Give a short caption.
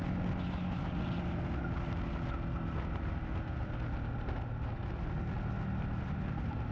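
Ducati Panigale 899's L-twin engine running under way on a ride, its pitch mostly steady and slowly shifting.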